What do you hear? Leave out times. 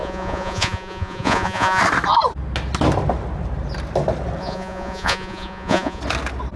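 Skateboards clacking on concrete: irregular sharp pops and slaps of boards being kicked and landing.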